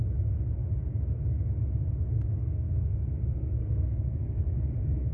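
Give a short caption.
Steady low rumble of a passenger train running at speed, heard inside the carriage: wheels on the rails and running gear, with a few faint clicks now and then.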